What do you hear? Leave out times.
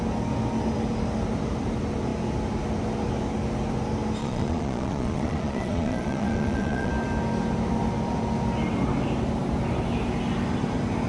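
Kawasaki C151 MRT train running in an underground tunnel, heard from inside the carriage.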